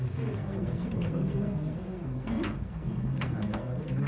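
Indistinct voices chatting in a classroom, not clear enough to make out words, with a couple of brief light clicks about two and a half and three and a half seconds in.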